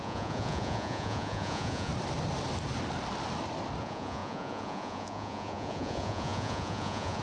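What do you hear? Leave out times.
Gas engine of a ridden vehicle droning steadily while moving, with a heavy rush of wind over the microphone.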